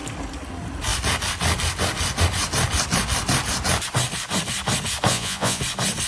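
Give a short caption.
Three cleaning sounds in turn. First a rushing noise as dirty water is tipped out of a carpet extractor's recovery tank.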